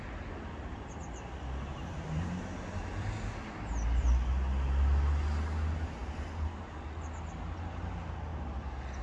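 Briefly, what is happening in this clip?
Riverside street ambience: steady low traffic rumble from the road.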